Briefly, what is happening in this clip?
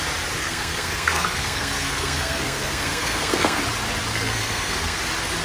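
Steady rush of running water.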